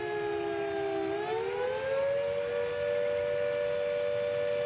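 A siren wailing in two close tones that sink slowly, rise about a second in, then hold steady at the higher pitch.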